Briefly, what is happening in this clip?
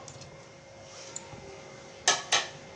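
Whole spices tipped from a plate into a steel pot.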